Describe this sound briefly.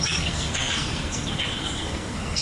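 Several birds chirping faintly in short runs of quick, high notes, over a low steady background noise.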